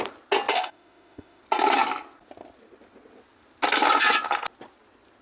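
Oyster shells dropped by the handful into an aluminium cooking pot, clattering against the metal and against each other in four separate bursts.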